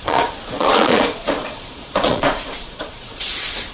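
Someone rummaging through small containers of soap colourant: a few light clattering knocks over the first couple of seconds, then a brief rustle near the end.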